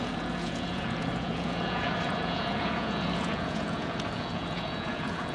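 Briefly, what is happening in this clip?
A motor running steadily, a low even drone with a few held tones over a broad rushing noise.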